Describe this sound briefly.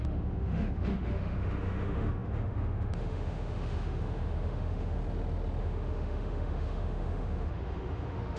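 Charter fishing boat's engine running steadily under way, a low, even drone with water noise from the hull.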